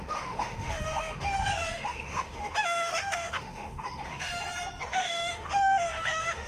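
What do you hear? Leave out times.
A flock of chickens clucking, with crowing among the many overlapping calls throughout.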